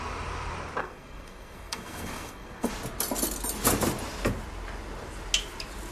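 Crockery and cutlery being handled at a kitchen counter: a string of small clinks and knocks, busiest around the middle. Street traffic hum is heard at first and cuts out about half a second in.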